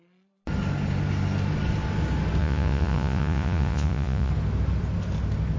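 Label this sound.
car engine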